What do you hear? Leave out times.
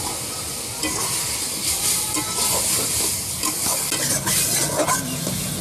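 Food frying in hot oil in a wok over a wood fire.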